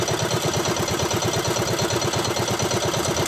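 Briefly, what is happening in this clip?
Small engine of an outrigger fishing boat running steadily.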